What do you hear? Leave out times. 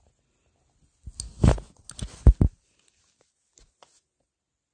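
Close handling noise: short rustles and clicks.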